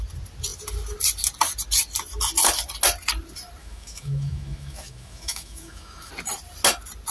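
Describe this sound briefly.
Craft paper being handled and crinkled on a cutting mat.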